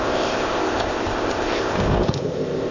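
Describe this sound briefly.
Thuds and slaps of aikido throws and breakfalls on a wrestling mat.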